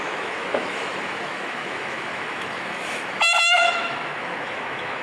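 Bugle of a military drum-and-bugle band sounding one short, loud note a little over three seconds in. A steady outdoor noise hiss lies underneath.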